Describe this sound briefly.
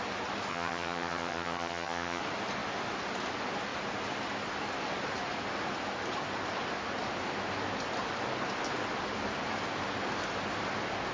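Hard rain falling steadily, a dense even hiss.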